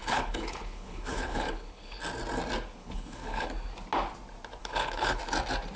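Leather skiver shaving the back of a strip of leather: a run of short scraping strokes, with one sharp click about two-thirds of the way through.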